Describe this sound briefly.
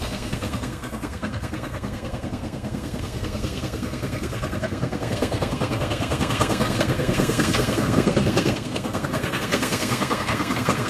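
Two Chinese steam locomotives double-heading a freight train, working hard and growing steadily louder as they approach.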